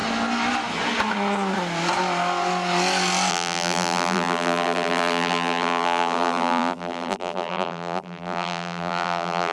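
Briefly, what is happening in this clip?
Renault Clio RS III hill-climb race car's four-cylinder engine running at high revs.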